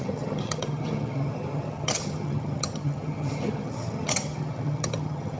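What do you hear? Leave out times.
Scattered sharp metallic clicks from a piston dosing funnel dispensing mixture into a stainless-steel popsicle mould.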